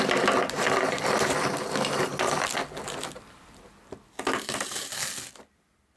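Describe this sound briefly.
A clear plastic zipper bag crinkling as it is opened and handled.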